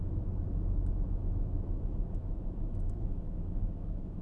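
Steady low road and engine rumble inside the cabin of a 2006 Chevy HHR rolling along the highway, with a few faint ticks.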